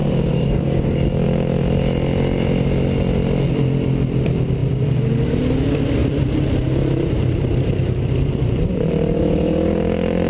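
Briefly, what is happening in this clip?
Dirt bike engine running under way, heard from the rider's helmet camera.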